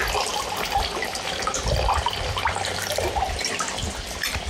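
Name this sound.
pouring drink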